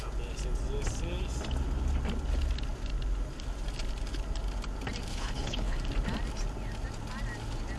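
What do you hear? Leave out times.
Steady low rumble of a car's engine and tyres heard from inside the cabin while driving on a rain-wet road.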